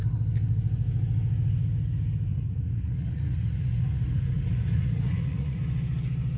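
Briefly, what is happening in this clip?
Class 68 diesel-electric locomotive, with its Caterpillar V16 engine, pulling a train away from the platform.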